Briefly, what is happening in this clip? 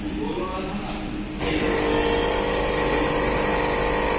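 Whirlpool built-in fully automatic coffee machine brewing the espresso for a cappuccino.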